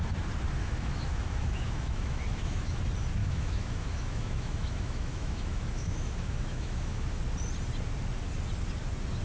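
Steady low outdoor rumble, like wind on the microphone, with a few faint, scattered bird chirps.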